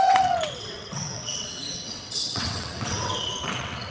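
Indoor basketball game: a loud, drawn-out shout in the first second, its pitch rising, holding, then dropping. Sneakers squeaking on the hardwood court and the ball bouncing follow.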